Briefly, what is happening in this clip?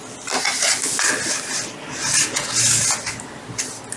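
Pokémon trading cards being slid off a stack and handled.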